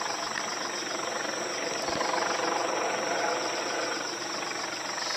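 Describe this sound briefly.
Distant aerial fireworks shells bursting.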